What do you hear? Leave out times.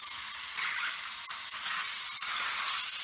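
Battery-powered toy bullet train running on plastic coaster track: its small electric motor whirs and the plastic rattles, with a couple of sharp clicks.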